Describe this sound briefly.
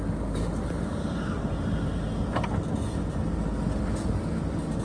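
JCB 3DX backhoe loader's diesel engine running steadily under load while the backhoe digs into an earth bank. A few sharp knocks of the bucket against soil and stone.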